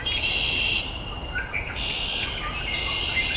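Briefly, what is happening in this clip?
Songbirds singing in the open.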